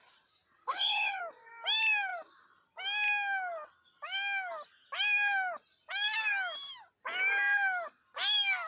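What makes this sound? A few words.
cat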